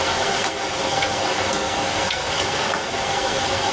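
Metal tongs clicking and tapping, about once every half second, as boiled potatoes are lifted and set onto a ceramic plate, over a steady machine hum.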